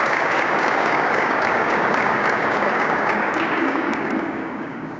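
An audience applauding, the clapping holding strong and then dying away over the last couple of seconds.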